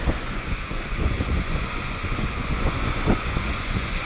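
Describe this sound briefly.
Wind buffeting the microphone over the running of a Yamaha NVX scooter on the move.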